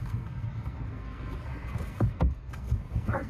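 Heavy hinged bed platform, built from wooden desktops, being lifted open: two sharp knocks close together about halfway through, over a steady low hum.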